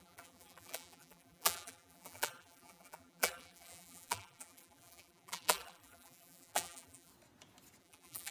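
Keyboard bezel of a Dell Precision 7530 laptop being pried off, its retaining clips snapping loose in a series of sharp clicks, about six of them louder than the rest, with lighter ticks as the bezel rattles over the keys.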